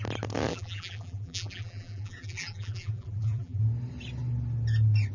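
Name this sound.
budgerigar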